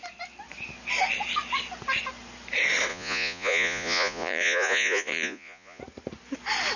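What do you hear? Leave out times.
A person laughing in several breathy bouts with short pauses between them.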